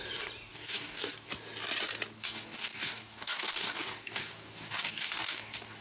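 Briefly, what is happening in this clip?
Digging by hand in soil packed with broken porcelain and glass: irregular scrapes and crunches of a tool in the dirt, with shards clinking against each other.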